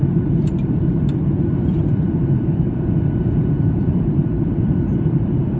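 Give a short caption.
Steady cabin noise of a Boeing 737 MAX 8 on its approach, heard from a window seat over the wing.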